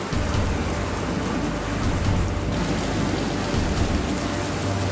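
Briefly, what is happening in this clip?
Heavy thunderstorm rain pouring down steadily.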